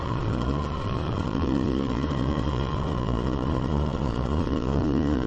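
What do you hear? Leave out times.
Dirt bike engine running steadily while riding.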